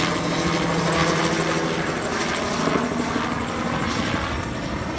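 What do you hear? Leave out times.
Bell 206B-3 JetRanger III crop-spraying helicopter, a single-turbine machine, making a low pass.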